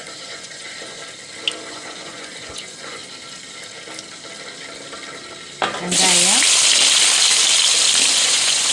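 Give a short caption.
Mustard seeds and urad dal sizzling in hot oil, the hiss slowly fading, with a few sharp pops as the seeds crackle.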